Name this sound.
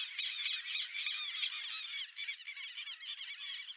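grebe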